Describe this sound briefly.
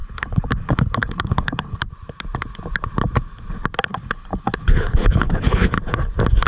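Rain in a squall at sea: dense, irregular clicks of raindrops striking the water and nearby surfaces, over sloshing water.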